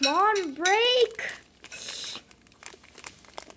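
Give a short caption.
Hard plastic toy blaster parts clicking, tapping and rattling against each other as they are handled and fitted together, many small sharp clicks throughout. A child's voice hums or makes wordless sounds several times between them.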